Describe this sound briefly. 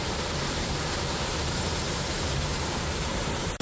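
Steady rushing hiss of water running under the ice of a mostly frozen waterfall.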